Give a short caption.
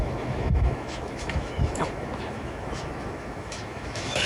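Puppy moving about and playing with a cloth toy on a wooden deck.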